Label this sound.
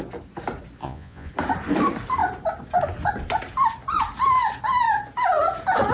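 puppy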